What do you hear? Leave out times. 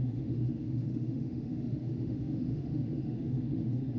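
Steady cabin noise of a Boeing 767-400ER in descent, heard from a window seat over the wing: the low rumble of the engines and airflow.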